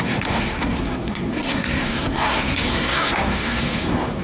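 A picture book's page being turned by hand: paper rustling and swishing for a few seconds, loudest about three seconds in.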